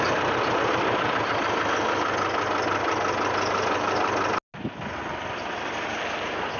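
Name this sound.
tractor engine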